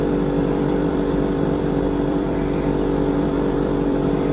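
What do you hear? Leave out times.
A steady machine hum made of several fixed tones, like an appliance motor running, with a few faint light ticks now and then.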